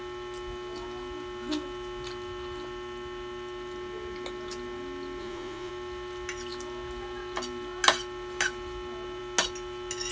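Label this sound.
fork on plate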